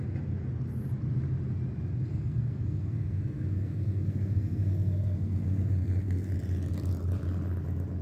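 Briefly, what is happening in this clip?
Dirt-track stock car engines running loud as the cars race around the oval, a steady drone that swells and fades as cars pass.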